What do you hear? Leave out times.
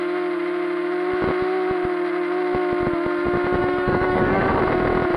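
Quadcopter drone's electric motors whining at a near-steady pitch.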